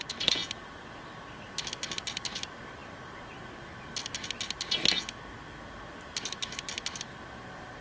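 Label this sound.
eyelash curler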